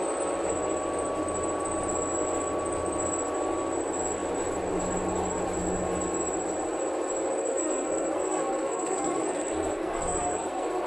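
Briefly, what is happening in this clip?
Cabin noise inside a Bonluck JXK6120L-NGV natural-gas city bus under way: steady engine and drivetrain running with several whining tones that slowly rise in pitch.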